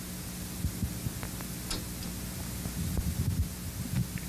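Room tone: a steady low electrical hum with soft, irregular low thumps and a few small clicks, the sharpest about one and a half seconds in.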